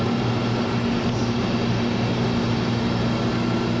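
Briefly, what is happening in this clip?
Steady, loud din of machine-shop machinery, CNC machine tools running, with a constant low hum and a few faint steady whines over it.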